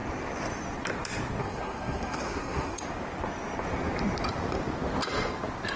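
Scattered light clicks and taps of small metal and plastic parts, a watch-crystal press and its dies being handled and fitted together by hand, over a steady low background hum.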